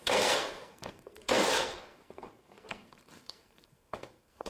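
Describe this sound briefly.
Cordless finish nailer firing nails into flexible crown moulding.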